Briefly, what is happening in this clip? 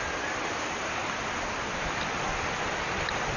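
A waterfall's steady rushing water, broken by a few sharp clicks.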